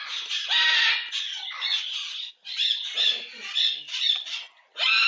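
Parrot squawking: loud, harsh squawks twice near the start and once near the end, with quieter chirps and calls in between.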